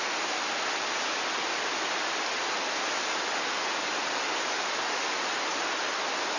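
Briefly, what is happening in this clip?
Fast-flowing, swollen creek rushing past: a steady, even hiss of running water.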